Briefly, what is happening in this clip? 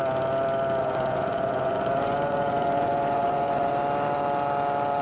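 Vacuum unit's Briggs & Stratton Vanguard 18 hp V-twin engine, just started and driving a Gardner Denver vacuum pump.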